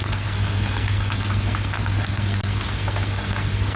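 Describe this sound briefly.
Hot oil in a deep-fryer pot bubbling steadily, with many small scattered crackles and pops, over a steady low hum.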